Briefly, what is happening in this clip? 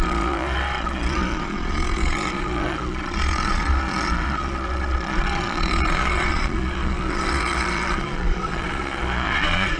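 Kawasaki KE100's single-cylinder two-stroke engine running under a rider, its pitch rising and falling again and again with the throttle, over a steady low rumble.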